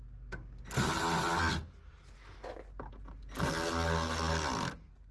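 Cordless screwdriver with a T25 Torx bit running in two bursts, about half a second in and again about three seconds in. Each time the small motor speeds up and winds down as it turns one of the grille screws.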